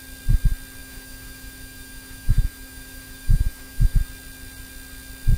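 A steady electrical hum with a faint high whine, broken by short dull low thumps at uneven spacing, roughly once a second.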